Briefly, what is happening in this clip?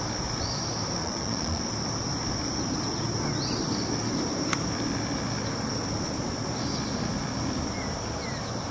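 Insects trilling steadily in one continuous high tone, over a low background rumble, with a few faint bird chirps.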